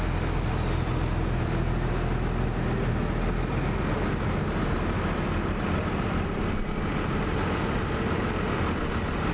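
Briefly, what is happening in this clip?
Tractor diesel engines running as tractors drive past.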